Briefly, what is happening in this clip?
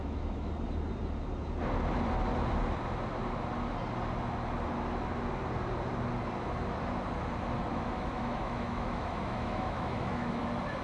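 Irish Rail passenger trains running through stations: a steady low rumble of a passing train.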